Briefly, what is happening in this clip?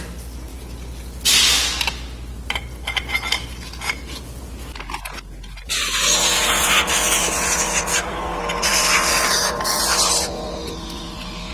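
Small metallic clicks and clinks of steel and friction clutch plates being stacked into a motorcycle clutch basket.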